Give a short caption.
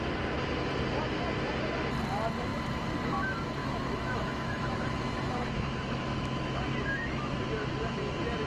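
A fire truck's engine running steadily, with indistinct voices of people around.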